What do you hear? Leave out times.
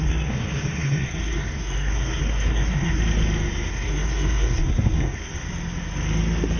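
Rock-crawler buggy's engine running at low revs while crawling over boulders, revved up in short surges several times as the rig climbs.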